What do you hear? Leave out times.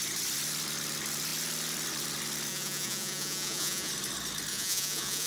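Freshly rebuilt air-cooled Volkswagen Beetle flat-four engine (1600 cc cylinders and pistons on a 1300 block, sharper camshaft) running steadily and loud just after starting, its revs rising and falling several times.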